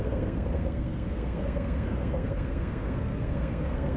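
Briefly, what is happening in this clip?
Continuous loud wind and road rumble on an action camera moving along a bike path, with traffic noise and a steady hum throughout.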